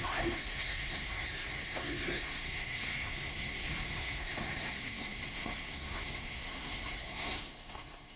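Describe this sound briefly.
Water running steadily from taps into a concrete trough as hands are washed under them.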